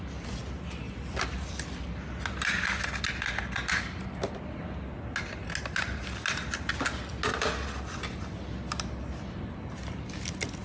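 Clusters of sharp plastic clicks and snaps from a wireless mouse being handled, its battery and cover going in, then a few light taps on a compact wireless keyboard near the end.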